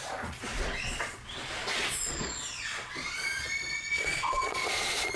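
A Boerboel puppy and a French bulldog wrestling: scuffling, with a few sharp clicks like claws on the floor. A high, steady whine holds through the second half.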